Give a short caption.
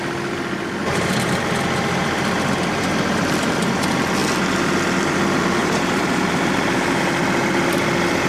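John Deere 2038R compact tractor's diesel engine running steadily while the front loader works fill dirt.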